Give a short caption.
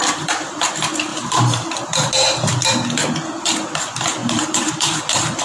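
Steel spoon beating raw eggs with chopped vegetables in a small stainless steel saucepan.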